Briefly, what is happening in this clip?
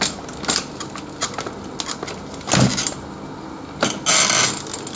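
Plastic clicks and rattles of a stroller's front swivel wheel being worked off its mount after its release latch is pressed.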